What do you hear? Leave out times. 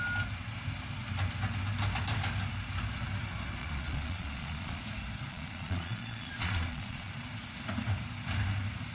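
Garbage truck engine running while its automated arm lifts and empties a wheeled trash cart, with scattered knocks and clanks from the arm and cart.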